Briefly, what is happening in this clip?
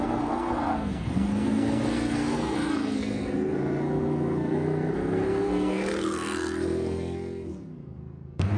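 Performance car engines and exhausts accelerating away one after another, the engine pitch climbing through the revs and dropping between shifts.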